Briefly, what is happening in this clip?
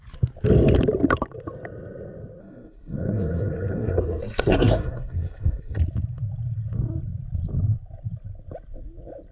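Lake water sloshing, splashing and gurgling around a freediver as he swims at the surface and dives under, in irregular loud bursts over a low rumble.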